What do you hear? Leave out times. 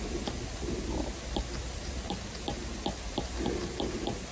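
Apple Pencil tip tapping and stroking on an iPad's glass screen while painting: many small, irregular clicks with soft brushing strokes in between.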